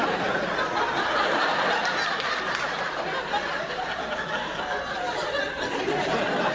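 Audience laughing steadily, a crowd's mixed laughter with no single voice standing out.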